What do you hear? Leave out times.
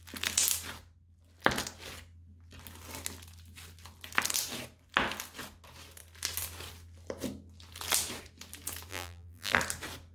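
Crunchy slime studded with small beads being squeezed, stretched and folded by hand, giving irregular bursts of crackling and crunching, with a few sharper pops.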